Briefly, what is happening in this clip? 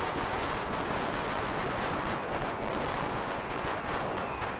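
Beehive fireworks: masses of bottle rockets and firecrackers going off at once, a loud, continuous crackle with no gaps.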